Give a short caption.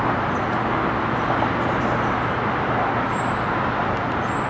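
Steady outdoor hum of distant city traffic.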